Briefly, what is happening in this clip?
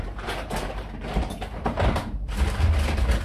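Groceries being handled and put away.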